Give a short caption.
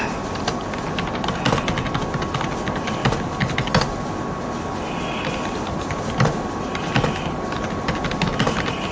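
Irregular soft clicks and taps, like typing on a device, with a few short breathy sounds between them over a faint steady whine.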